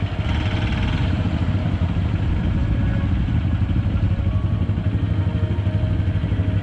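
Motorcycle engine running steadily with a low, fast-pulsing note.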